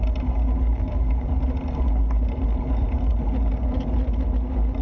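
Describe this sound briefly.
Steady motor hum from the vehicle carrying the camera, with a heavy low rumble of wind and road noise on the microphone.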